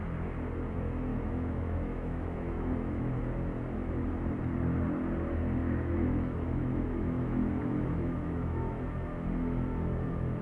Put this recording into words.
soundscape heard through a long plastic pipe on a construction site. No FX just a bit of noise filtering.